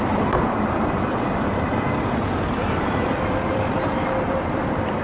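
City street ambience: a steady wash of traffic and pedestrian bustle, with one sharp knock about half a second in.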